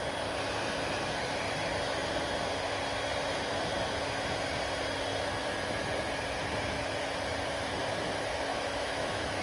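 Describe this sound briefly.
Panasonic hair dryer running steadily: a continuous rush of blown air over a low motor hum.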